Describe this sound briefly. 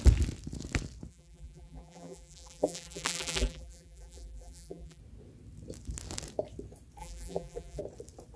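A Great Pyrenees gnawing a beef marrow bone: irregular scraping and crunching of teeth on bone.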